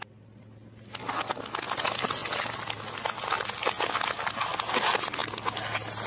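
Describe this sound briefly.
A car tyre rolling over clear plastic cups full of candy-coated chocolates: a dense run of crackling and crunching as the plastic splits and the candies crush and scatter.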